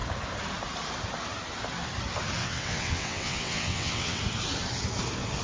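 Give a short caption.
Wind buffeting the iPhone 5's microphone, an uneven low rumble, over a steady outdoor hiss of street ambience.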